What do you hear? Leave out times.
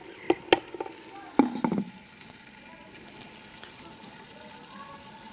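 Mutton frying in masala in a clay handi over a wood fire, sizzling steadily while a spatula stirs it, clinking and scraping against the pot in short bursts.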